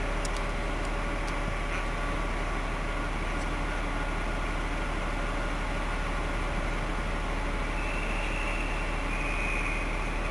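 Diesel engine of an HST (InterCity 125) Class 43 power car running as the train approaches slowly, a steady heavy drone. A high whine comes in about eight seconds in and fades about three seconds later.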